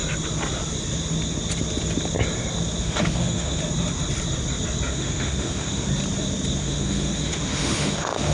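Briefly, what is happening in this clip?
Steady insect chorus, a high, even chirring drone in two pitches.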